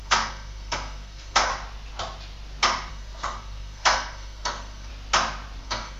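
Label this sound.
clock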